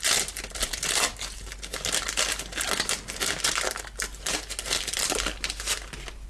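Foil-lined paper wrapper of a 1990/91 Pro Set football card pack being torn open and pulled apart by hand: irregular crinkling and tearing throughout.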